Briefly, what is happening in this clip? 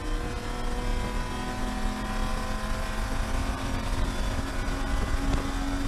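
BMW Spec E46 race car's 3.0-litre straight-six heard from inside the cockpit, pulling hard at near-full throttle. Its note climbs in long rises and drops sharply at each of several upshifts.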